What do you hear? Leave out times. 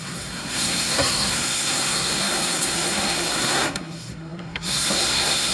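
Cordless drill driving wood screws into cedar boards.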